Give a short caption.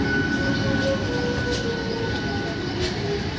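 Eastern Railway electric multiple-unit local train running past close by: a steady rumble of wheels on rail with a steady high-pitched whine and scattered clicks as the wheels cross rail joints.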